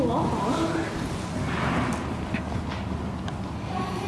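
Brief speech in the first second, then a horse moving on soft arena footing: dull hoof sounds with a few light clicks.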